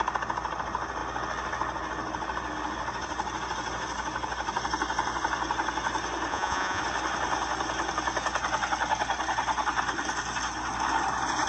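Robinson helicopter's rotor blades chopping in a fast, even beat over its engine as it comes in on a slow approach and settles, growing louder toward the end.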